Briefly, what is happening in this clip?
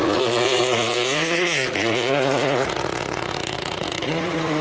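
Toyota GR Yaris Rally2 rally car's turbocharged three-cylinder engine revving hard, its pitch climbing and falling with the throttle and gear changes.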